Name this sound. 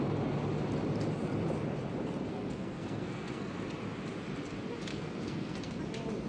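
thunder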